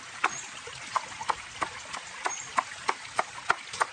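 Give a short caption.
Wooden pestle pounding red chillies in a stone mortar.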